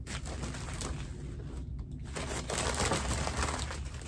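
Small plastic zip bags of diamond-painting drills crinkling and rustling as they are handled, louder for a stretch from about two seconds in, with a short click near the end.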